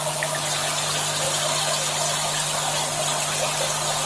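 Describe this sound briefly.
Aquarium filtration running: water steadily trickling and splashing into the tank over a low steady hum.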